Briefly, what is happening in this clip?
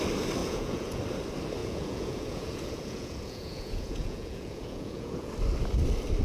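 Surf washing and splashing against the rocks of a jetty, with a steady wash of sea noise.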